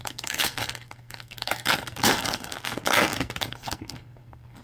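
Foil wrapper of a Panini Prizm basketball card pack being torn open and crinkled in several crackly bursts. The sound stops about four seconds in.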